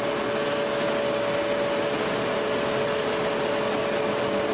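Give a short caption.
Steady industrial machinery drone of a hydraulic forging press at work.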